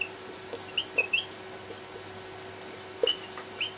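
Dry-erase marker squeaking in short strokes on a whiteboard as numbers are written: a few high squeaks and light taps around a second in, and two more after three seconds. A faint steady hum runs underneath.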